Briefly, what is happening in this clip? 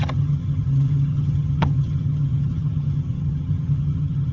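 Steady drone of a lawn mower's small engine running.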